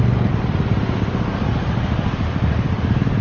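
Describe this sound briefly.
Road traffic crossing a railway level crossing: big intercity buses and motorcycles running their engines as they pass over the tracks, with a steady low hum.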